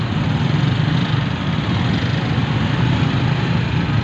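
Steady low rumble of motorbike and scooter engines running close by in stopped traffic.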